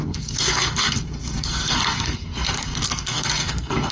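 Pages of a Bible being leafed through: a run of faint, irregular paper rustles and crinkles.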